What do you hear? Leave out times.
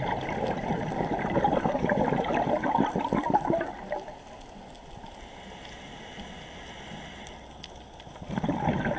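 Scuba diver breathing through a regulator underwater. Each breath is a higher hiss on the inhale.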